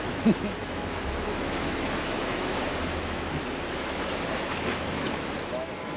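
Sea waves washing with wind on the microphone, over a low steady rumble that fades out about five and a half seconds in.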